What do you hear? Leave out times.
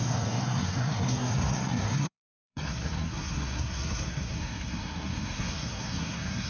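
Steady outdoor background noise: a low rumble under a thin, steady high hiss.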